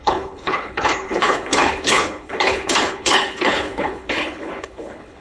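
Hand knob and blade-guide hardware on a 4x6 horizontal metal-cutting bandsaw being handled and turned by hand: a run of irregular metal clicks and clatters, two or three a second, dying away near the end.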